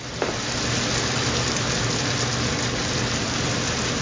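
Cubes of chicken breast frying in olive oil in a pot: a steady sizzle that fades in at the start.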